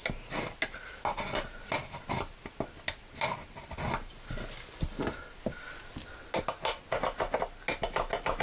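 Irregular sharp clicks and taps of a plastic electrical box and pencil against drywall as the box's outline is traced on the wall, with a few louder knocks.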